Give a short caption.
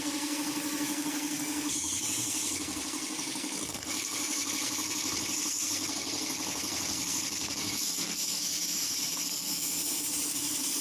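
A motor running steadily with a constant hum.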